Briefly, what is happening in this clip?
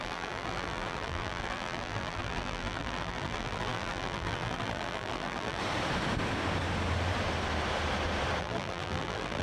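Rough water rushing and breaking in the inlet, with wind buffeting the microphone.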